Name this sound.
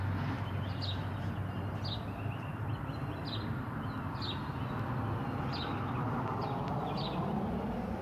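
bird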